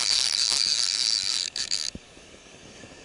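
Bait clicker of a vintage PENN No. 77 Sea Hawk direct-drive casting reel ratcheting in a fast stream of clicks as the handle is cranked to reel in a hooked fish. The clicking breaks off about two seconds in and drops much quieter.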